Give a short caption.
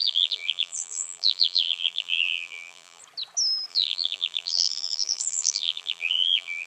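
European robin singing.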